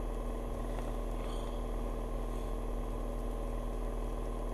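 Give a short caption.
Steady mechanical hum with several fixed tones, unchanging in pitch and level, like a small engine or motor running.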